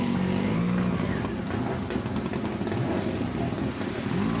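Trials motorcycle engine revving up and down in short bursts as the bike climbs over rocks, with a rapid run of clicks about two seconds in.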